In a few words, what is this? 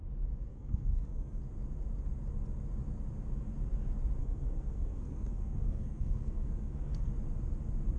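ferry engine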